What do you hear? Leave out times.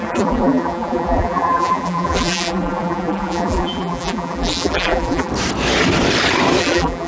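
Hands handling an antique Frister & Rossmann sewing machine and its wooden case: scattered small clicks and knocks of metal and wood parts.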